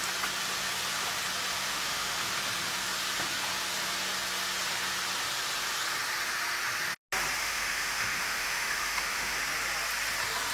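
Automatic ring-type spring clothespin assembling machine running: a loud, steady hissing din with a few faint clicks. The sound cuts out for a moment about seven seconds in, then resumes with a low hum underneath.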